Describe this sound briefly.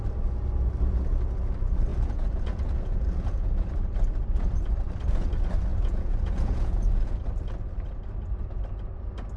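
Inside a Volvo semi-truck's cab while driving.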